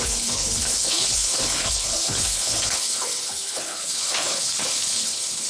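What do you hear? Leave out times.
Garlic, onion and tomato sizzling in hot oil in a stainless steel wok, stirred with a metal ladle that scrapes against the pan.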